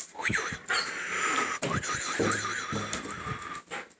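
A dog whining in a high, wavering pitch, with short rising yelps in the first half and a long quavering whine from about halfway until near the end.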